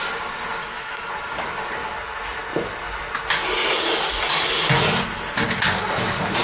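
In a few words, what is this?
snake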